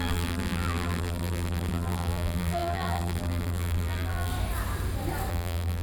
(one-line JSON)
{"title": "Shuangxi Station, New Taipei City - Train station hall", "date": "2012-06-29 17:34:00", "latitude": "25.04", "longitude": "121.87", "altitude": "34", "timezone": "Asia/Taipei"}